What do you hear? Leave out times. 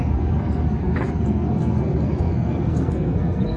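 Outdoor city street ambience.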